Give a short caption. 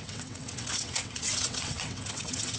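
Plastic shrink-wrap crinkling and tearing as it is pulled off an Apple Watch box by its pull tab, with the cardboard box handled and knocking lightly on the table a few times.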